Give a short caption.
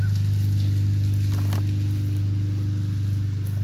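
Hands digging and rummaging through loose potting soil in a plastic container, with scattered rustles and clicks, over a steady low hum.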